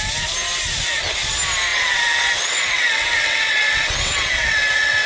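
Electric angle grinder with a sanding disc grinding the epoxy patches on a fiberglass boat transom. Its motor whine rises and falls in pitch every second or so over a steady grinding noise.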